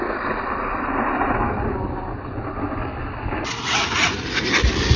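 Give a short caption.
Large-scale electric RC desert truck driving fast over loose dirt: its tyres churn and spray grit in a gritty rushing noise.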